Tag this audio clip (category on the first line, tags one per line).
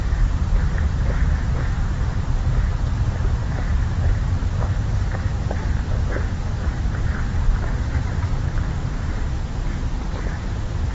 Soundscapes > Nature
phenological-recording
meadow
soundscape
raspberry-pi
field-recording
natural-soundscape
alice-holt-forest
nature